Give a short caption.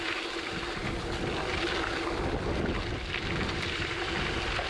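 Gusty wind rumble on the microphone over a steady mid-pitched hum, with no distinct events.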